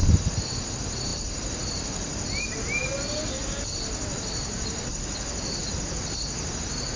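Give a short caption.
Woodland ambience from a trail camera at a feeder.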